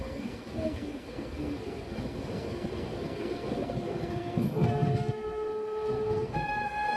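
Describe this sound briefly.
Express train running with its wheels clattering on the rails.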